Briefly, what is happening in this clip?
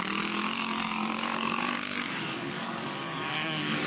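Motocross dirt bikes revving on the track, their engine pitch rising and falling over and over.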